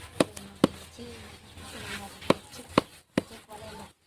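Metal spatula knocking against a large wok while thick biko sticky rice is being stirred: about five sharp, irregular clacks.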